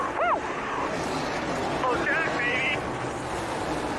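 Celebratory whooping shouts: one long rising-and-falling whoop near the start and two shorter shouts about two seconds in, over a steady rushing background noise.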